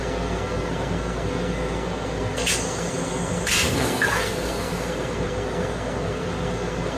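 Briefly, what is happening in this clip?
Rinse water from a Long Island Rail Road M7 railcar's stainless steel toilet spraying into the bowl in several short hissing spurts.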